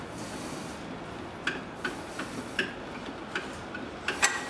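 Light, scattered clicks and taps as gloved hands work loose fittings and hoses on a snowmobile engine, with a quick run of clicks near the end.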